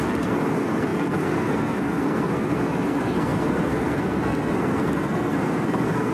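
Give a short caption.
Steady cabin noise inside an Airbus A320-200 in flight: the even, low rush of its engines and the airflow past the fuselage, with no change in level.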